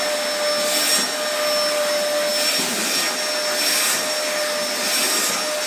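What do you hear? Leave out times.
A Hoover vacuum cleaner running steadily with a constant high whine, its hiss swelling and fading at irregular moments as it is run over a cat's coat.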